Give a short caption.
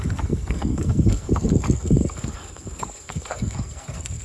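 Ponies' hooves clip-clopping at a walk on an asphalt road.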